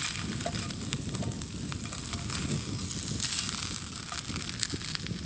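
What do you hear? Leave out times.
Pieces of beef offal sizzling and crackling in a frying pan over a camp stove, over a steady low rush. A plastic wrapper crinkles and tongs click a few times as a block of noodles is laid into the pan.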